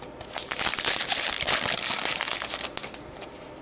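A Topps Allen & Ginter card pack's wrapper crinkling as it is torn open by hand, a dense burst of rustling that lasts about two and a half seconds.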